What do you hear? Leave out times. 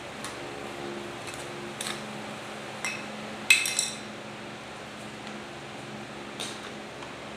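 Several light taps and clinks from hard objects being handled on a wooden tabletop.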